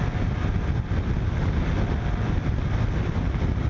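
Kymco AK550 maxi-scooter's parallel-twin engine under way at highway speed, its sound mixed into a steady rush of wind and road noise on the rider's microphone.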